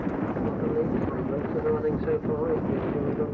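Race commentator's voice over a public-address loudspeaker, heard from a distance and indistinct, with wind noise on the microphone.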